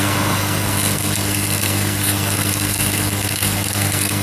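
Small Paper Snips scissors cutting card stock: a run of faint, quick, crisp snips, coming more often after about a second, over a low steady electrical hum.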